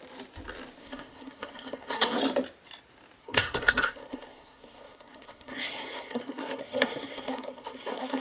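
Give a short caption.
Hammer working out the nails that pinned a cut carpet section to the floor.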